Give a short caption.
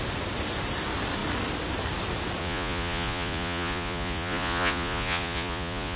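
Steady hiss of a breeze rustling through woodland leaves.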